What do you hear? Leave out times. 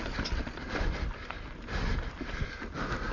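Mountain bike riding fast down a dry, rocky dirt trail.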